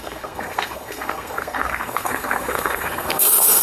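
A pot of angel hair pasta bubbling at a boil, with a few faint clicks as wooden chopsticks stir it. About three and a half seconds in, a kitchen faucet comes on suddenly and water runs loudly into the sink.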